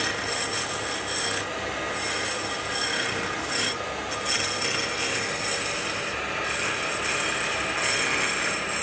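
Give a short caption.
Wooden blank spinning on a wood lathe while a hand-held turning chisel cuts into it: a continuous scraping, rasping cut that swells and eases as the tool moves along the wood, with the lathe running steadily underneath.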